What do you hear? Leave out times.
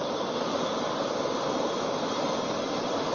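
Airbus H135 (Eurocopter EC135) twin-turbine helicopter running on the ground with its main rotor turning: steady turbine whine over rotor noise.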